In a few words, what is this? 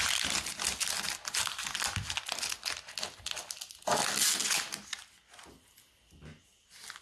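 foil wrapper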